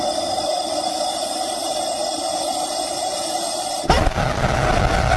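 Rubber chicken toy giving a long, steady squawk. About four seconds in it turns harsher and fuller, then cuts off suddenly near the end.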